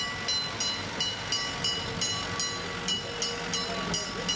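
A railway warning bell ringing steadily at about three strokes a second, over the running noise of the Wismarer Schienenbus railcar as it rolls along the track.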